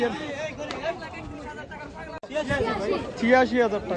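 Men's voices talking and calling over one another in busy outdoor chatter, with a brief break about halfway through.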